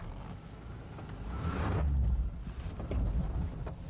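2017 Honda Ridgeline's 3.5-litre V6 and tyres working along a rough dirt trail at low speed. The low rumble swells to its loudest about two seconds in and then eases off, with a few small knocks through it.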